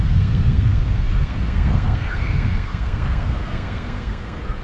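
Wind buffeting the microphone in gusts over the steady rush of fountain jets falling into a lake, with a few faint bird chirps.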